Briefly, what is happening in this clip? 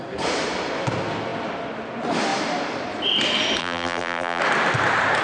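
Indoor tchoukball game in a sports hall: ball thumps, short shoe squeaks and players' voices, all echoing.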